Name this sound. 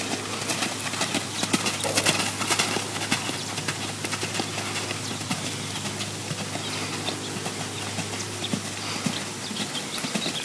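horse hooves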